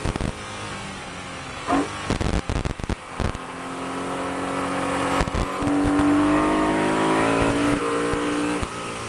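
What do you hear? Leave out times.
BMW E92 M3's 4.0-litre V8 running hard at high revs, its pitch climbing under acceleration and falling away as the car slows, again and again. The sound dips briefly many times.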